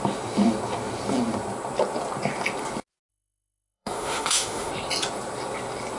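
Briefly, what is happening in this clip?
Instant ramen noodles slurped noisily off chopsticks, four long slurps.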